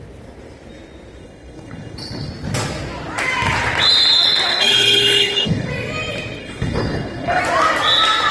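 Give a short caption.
A basketball dribbling on a hardwood gym floor among the indistinct shouts of players and spectators, all echoing in a large hall.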